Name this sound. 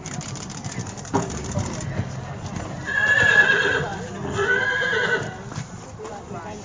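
horse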